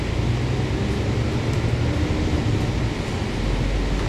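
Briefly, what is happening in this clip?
Volvo B9TL double-decker bus's six-cylinder diesel engine pulling away and running on the move, heard from on board. The engine note swells and eases several times, with a faint whine that glides down and back up in pitch.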